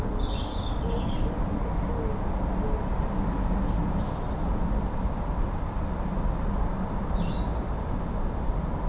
Dorridge, West Midlands, UK - Garden 4
3 minute recording of my back garden recorded on a Yamaha Pocketrak